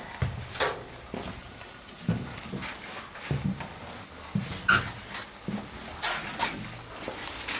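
Irregular footsteps and knocks in a narrow steel compartment, with one sharp clank about four and a half seconds in.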